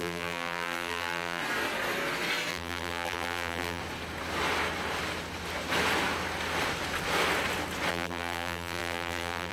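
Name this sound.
crushed ice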